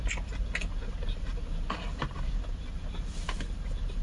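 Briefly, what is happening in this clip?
A person eating cabbage-leaf wraps of pork bulgogi: quiet chewing with scattered short clicks and crunches, over a low steady hum.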